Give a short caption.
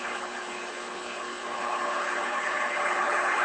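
Philco Predicta television's speaker playing faint, muffled programme sound over a steady hum and buzz.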